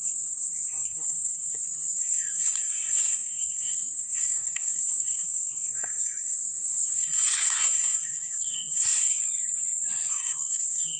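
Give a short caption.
Insects droning in a steady high-pitched chorus.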